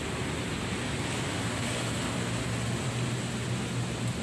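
Steady outdoor background noise, a low rumble with hiss, a little stronger in the middle; one short click right at the start.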